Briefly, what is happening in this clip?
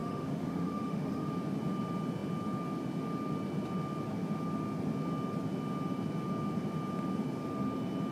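Cabin noise inside a Bombardier CRJ1000 in flight: a steady roar of airflow and the rear-mounted GE CF34 turbofans, with a thin high whine held over it.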